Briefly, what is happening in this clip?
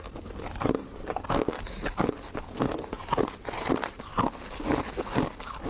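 Crushed ice crunched and chewed close to the microphone.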